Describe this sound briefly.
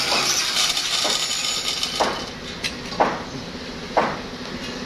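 Workshop clatter: scattered metallic knocks and clinks.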